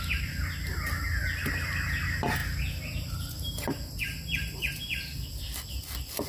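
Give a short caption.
Outdoor forest ambience: a steady high insect drone under bouts of repeated bird chirps.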